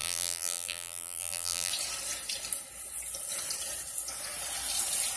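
Tap water running steadily into a kitchen sink while mung bean sprouts are rinsed in a plastic colander, with faint splashes and rustles as the wet sprouts are stirred by hand.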